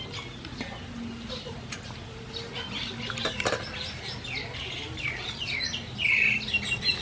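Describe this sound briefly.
Chickens.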